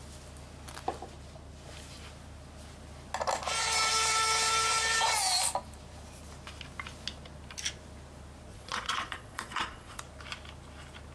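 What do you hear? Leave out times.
Small electric screwdriver driving screws into a keyboard case.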